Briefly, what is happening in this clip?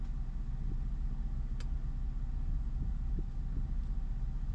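Motor yacht's engine running steadily, a low drone heard inside the wheelhouse, with a few scattered clicks from a tablet clamp being handled.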